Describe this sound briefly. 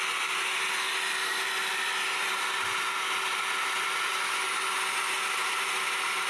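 Electric diamond core drill on a stand running steadily under load as its bit cuts through a reinforced concrete tank wall: an even motor hum with a grinding hiss that holds level throughout.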